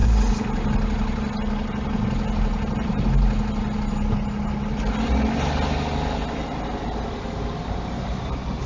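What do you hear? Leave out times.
Car interior sound picked up by a dash cam: engine and road noise of a car driving in town traffic.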